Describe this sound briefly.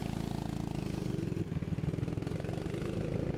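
Go-kart engines running steadily as karts drive past on the track.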